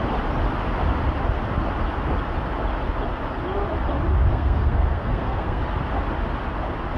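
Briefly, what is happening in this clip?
Heavy rain falling steadily on a corrugated metal (lámina) sheet roof, a continuous even hiss with a low rumble underneath.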